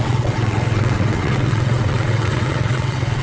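Motorcycle engine running steadily while the bike is ridden along a road, with wind rushing past.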